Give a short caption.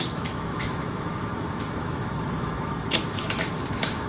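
Scattered light clicks and clinks of paper clips and the rustle of paper cutouts as a battery-powered nail electromagnet picks them up and drops them into a plastic basket, in irregular clusters over a steady hum.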